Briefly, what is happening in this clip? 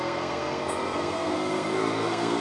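Motorcycle engine running under way, its note falling and climbing again a few times.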